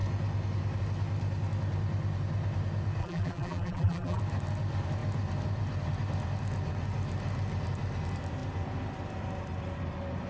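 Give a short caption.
Scania Citywide LE 12M city bus under way, heard from inside the passenger cabin: a steady low engine drone with road and tyre noise.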